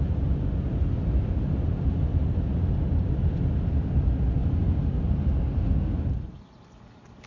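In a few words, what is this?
car interior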